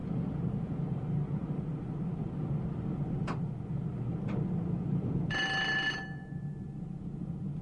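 Low steady rumble of an electric train running on the rails, heard from the driver's cab as it slows into a station. Two faint clicks come about three and a half and four and a half seconds in. Near the end a short, steady, pitched ringing tone like a cab bell or buzzer sounds for under a second.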